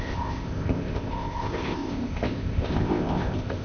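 Railway train rolling past with a steady rumble and clatter; a high steady tone sounds twice, briefly, in the first two seconds.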